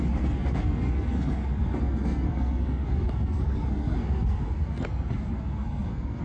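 Class 43 High Speed Train power car's diesel engine running as the train moves away, a steady low rumble that fades slightly. A single sharp click about five seconds in.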